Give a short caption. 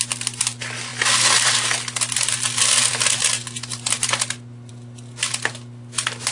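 Plastic bag crinkling and small craft rocks rattling and scattering onto a tray as they are poured and pressed onto a candle. The sound comes in several bursts with short pauses between.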